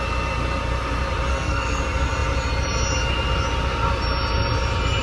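Steady engine noise on an airport ramp: a low rumble with several steady whining tones above it, unbroken throughout.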